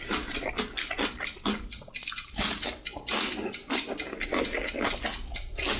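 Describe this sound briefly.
Loud, close-miked eating of whole-leaf napa cabbage kimchi: wet chewing and crunching of big mouthfuls, a dense run of small clicks.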